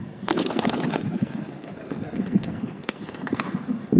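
Pigeons: a quick flurry of wing flaps about half a second in, lasting under a second, with a few more flaps near the end, over low cooing.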